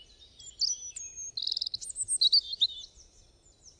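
Birds singing: a run of short, high chirps and whistles with a fast trill about one and a half seconds in, fading out near the end.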